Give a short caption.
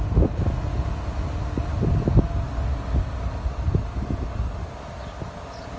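Wind buffeting the microphone from a slowly moving car, in uneven gusts, with the car's engine humming steadily underneath.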